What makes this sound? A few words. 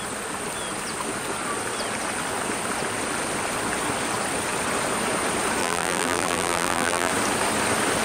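noise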